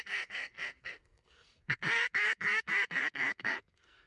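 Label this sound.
duck call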